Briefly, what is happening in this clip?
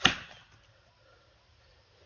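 Axe chopping into a box elder log.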